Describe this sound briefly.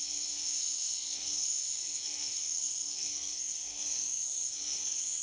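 Swiftlets chirping and twittering: a dense, high-pitched chatter with short repeated chirps standing out.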